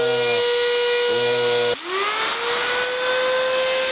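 Electric die grinder with a carbide rotary burr, spinning up to a steady high whine, cutting off about two seconds in and spinning up again. The two runs are the same grinder with a bent burr and with a new burr, played for comparison.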